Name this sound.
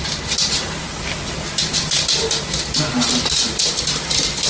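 dog claws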